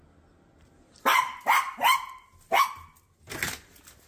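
Small dog barking four times in quick, sharp yaps, excited at the sight of a familiar person, followed by a shorter, noisier burst near the end.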